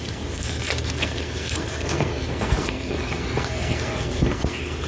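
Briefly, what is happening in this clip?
Handling noise from a handheld phone being swung about while walking: scattered light clicks and rustles over a steady low hum.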